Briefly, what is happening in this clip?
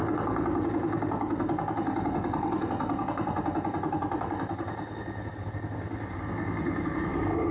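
Helicopter flying low.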